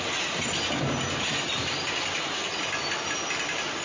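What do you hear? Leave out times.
An automatic 20 L bucket filling and capping line running, with steady machine noise.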